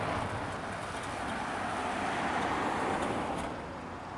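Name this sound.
road traffic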